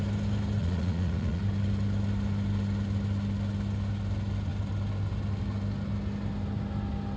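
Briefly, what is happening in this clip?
John Deere combine harvester running at working speed while cutting oilseed rape, a steady low engine hum over the rushing noise of the machine. It grows louder as the combine comes up close.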